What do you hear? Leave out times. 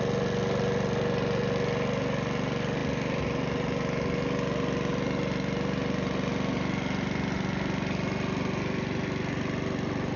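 Mountfield SP414 rotary lawnmower's Mountfield RS100 single-cylinder four-stroke engine running at a steady speed, freshly serviced and back in running order after being a non-runner.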